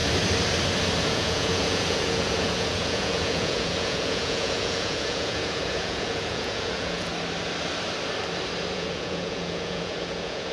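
A pair of Class 66 diesel-electric locomotives with two-stroke V12 engines moving away. Their steady engine hum and the rushing rail noise fade slowly as they recede.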